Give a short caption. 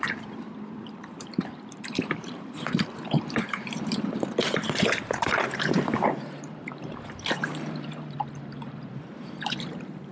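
A hooked trout splashing at the water's surface in irregular bursts while being played on a fly rod.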